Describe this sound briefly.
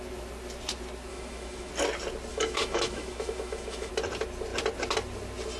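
Clicks and knocks of a record player's platter being set down onto its spindle and handled.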